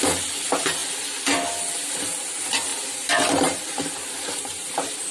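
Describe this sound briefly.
A metal spoon stirring coriander and mint leaves into sizzling onions and masala in a metal pot, clinking and scraping against the pot at irregular intervals over a steady sizzle.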